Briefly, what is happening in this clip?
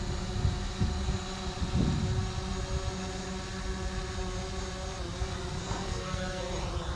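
DJI Mavic quadcopter flying close by.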